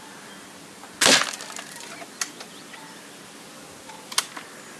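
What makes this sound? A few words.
air rifle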